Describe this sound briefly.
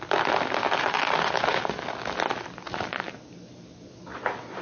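Small bits of debris dropped from a hand and pattering onto a plastic tray.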